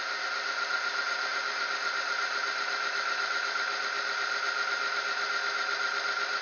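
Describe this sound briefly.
Oil-film test machine running under load: its electric motor turns a steel roller through hot 5W-30 oil against a weighted steel sample, which is being gouged as the oil film is tested. It gives a steady, loud high whine over a rough mechanical running noise.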